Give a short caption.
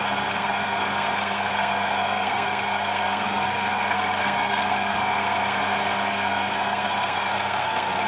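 Drill press motor running with a steady hum, its bit boring into a wooden rail, with a few short bursts of hiss as it cuts.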